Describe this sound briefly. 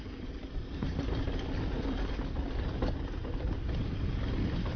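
Mountain bike rolling fast down a dirt and gravel flow trail: continuous tyre noise on the loose surface and rattling of the bike over bumps.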